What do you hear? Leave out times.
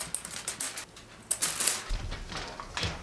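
Thick aluminium foil crinkling and crackling as it is handled, a quick run of small crackles and clicks.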